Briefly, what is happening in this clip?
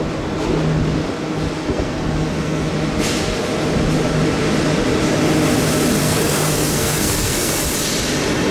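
Strukton 1824 electric locomotive and its train of passenger coaches passing through the station.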